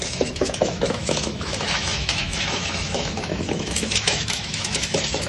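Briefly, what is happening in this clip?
Rapid, irregular clicking and scrabbling of a small pet's claws on a hardwood floor as it scurries about.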